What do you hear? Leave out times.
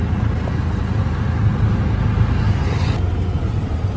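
Birds chirping faintly.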